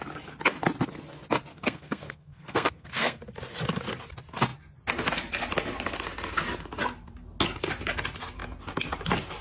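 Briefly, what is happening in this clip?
Close-up handling sounds of bathroom products and packaging: a quick run of taps and clicks mixed with crinkling and rustling, broken by short pauses.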